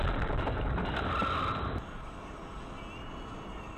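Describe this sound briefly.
Dashcam recording inside a moving car: loud road and engine noise.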